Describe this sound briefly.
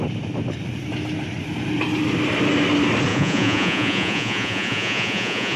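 Pakistan Railways HBU-20 diesel locomotive 8078 hauling a passenger train past at speed.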